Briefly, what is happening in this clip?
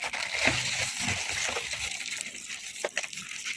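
Clear cellophane wrappers on individually wrapped tarts crinkling and rustling as they are handled and pulled open.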